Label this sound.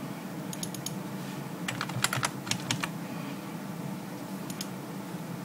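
computer keyboard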